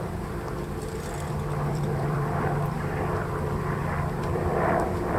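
A steady engine drone, strongest through the middle.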